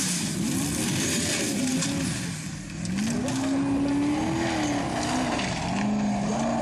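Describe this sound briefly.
Formula offroad buggy's engine revving hard. Its pitch climbs and falls again and again as the driver works the throttle with the paddle tyres spinning in loose sand on a steep climb.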